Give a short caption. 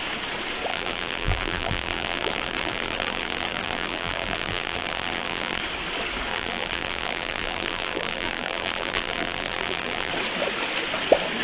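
Shallow rocky forest stream running and splashing steadily over stones and small cascades.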